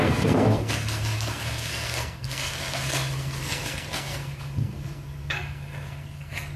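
Black steel pipe fittings clanking twice in quick succession as they are picked up from the parts on the table, followed by rustling and a few light metal clicks as the fittings are handled.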